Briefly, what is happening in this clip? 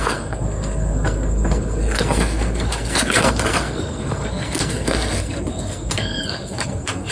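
Cacao tree leaves and branches rustling in short bursts as they are handled and cut with hand pruning shears, with a few sharp clicks.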